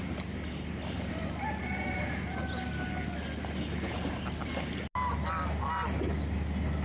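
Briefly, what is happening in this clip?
Domestic geese honking.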